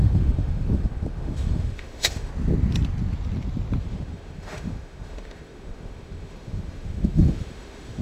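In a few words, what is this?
wind noise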